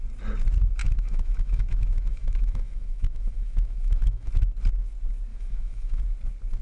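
Mountain bike ridden over a rough dirt singletrack, heard from a camera on the bike or rider: a constant low wind rumble on the microphone, with frequent short rattles and knocks from the bike jolting over bumps.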